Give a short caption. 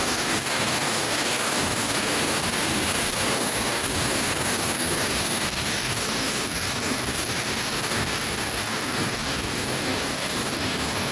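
Rolls-Royce/Snecma Olympus 593 turbojet being started.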